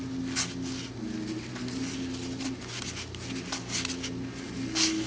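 1990 Donruss baseball cards being thumbed through and slid from hand to hand: three short swishes of card stock, under half a second in, around three and a half seconds in and around four and a half seconds in, over a steady low hum.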